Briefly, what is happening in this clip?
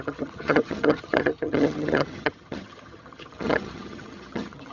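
Earth being shovelled into the grave.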